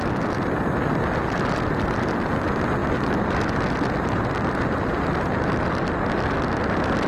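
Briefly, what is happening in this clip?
Steady rushing wind noise of airflow over the microphone of a keychain camera riding on an electric RC trainer plane in flight, with no distinct motor tone standing out.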